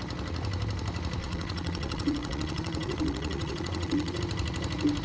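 Kubota single-cylinder diesel engine of a hand tractor running steadily under load while ploughing a wet rice paddy, a fast even chugging. A short low tone recurs about once a second on top of it.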